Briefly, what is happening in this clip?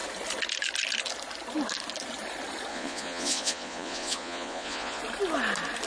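Wet handling of an opened freshwater pearl mussel: clusters of clicks as pearls are scooped and knock together, and a few short squelchy squeaks as hands work through the flesh, over a steady trickle of water.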